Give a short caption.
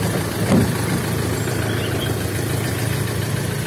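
Mitsubishi Strada Triton's DI-D turbodiesel engine idling steadily.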